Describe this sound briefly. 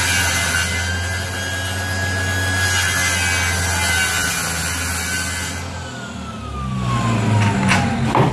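Table saw running and cutting along the edge of a board held in a plywood jointing jig sled, a steady high whine over the cut.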